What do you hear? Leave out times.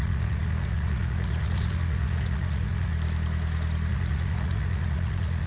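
Narrowboat diesel engine running steadily under way, a low even hum with a fast regular throb.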